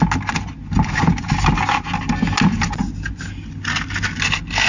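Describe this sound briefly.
Small cups and toy kitchen pieces being handled: scattered clicks, taps and scrapes.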